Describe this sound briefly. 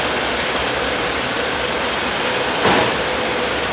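Steady street traffic noise.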